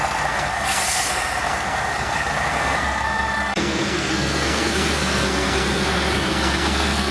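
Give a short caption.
Mack Superliner semi truck's diesel engine running on the road.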